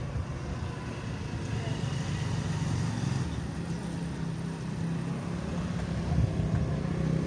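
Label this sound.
engine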